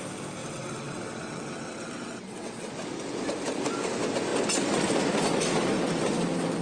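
Mainline diesel-electric locomotives, led by DC-class 4438, passing close by. A heavy rumble of engine and wheels builds from about two and a half seconds in, with sharp clicks of wheels over the rails.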